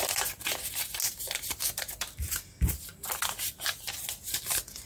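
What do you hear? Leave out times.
Paper being folded and handled by hand: an irregular run of crinkling and rustling, with a few brief pauses.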